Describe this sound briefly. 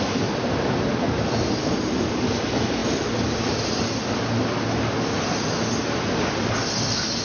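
Freight train of autorack cars rolling steadily past on curved track: a continuous rumble and clatter of steel wheels on rail. Thin, high flange squeals from the wheels come and go on the curve.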